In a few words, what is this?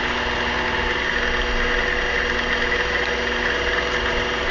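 lathe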